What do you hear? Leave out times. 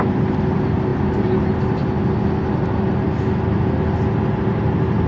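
MAN Lions City A20 EEV city bus engine idling steadily, a constant low hum that neither rises nor falls.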